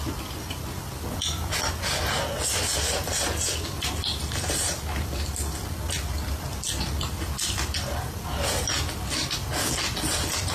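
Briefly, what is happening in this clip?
Close-up eating sounds: wooden chopsticks clicking against a porcelain rice bowl, with slurping of noodles and chewing.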